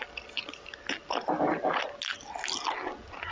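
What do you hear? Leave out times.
Close-miked chewing: a person eating, with irregular wet mouth clicks and smacks.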